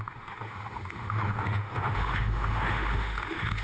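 Whitewater rushing around a kayak, with spray and drops ticking against the bow-mounted camera's housing. It grows louder about one and a half seconds in, and from about two seconds in a deep rumble of water pounds over the boat and the microphone.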